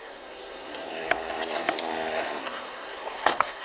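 A small model airplane engine buzzing at a steady pitch, then dropping in pitch and fading a little past halfway. A sharp knock sounds near the end.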